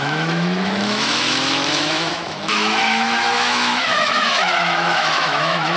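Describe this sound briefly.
Hyundai Genesis Coupe drift cars sliding through corners: engines revving up and down over and over, with tyres squealing and skidding. Several passes are cut together, so the sound changes abruptly a few times.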